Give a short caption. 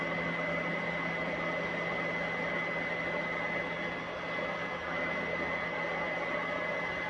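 Corded electric grinder running steadily against the steel inside an excavator bucket, with a constant high motor whine.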